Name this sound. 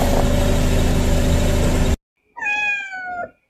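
cat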